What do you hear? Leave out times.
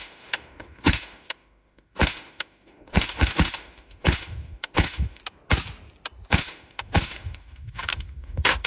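Suppressed shots from an AR-style rifle fitted with a CGS Sci-Six suppressor, about two dozen single shots at an uneven pace with a few quick runs of two to four.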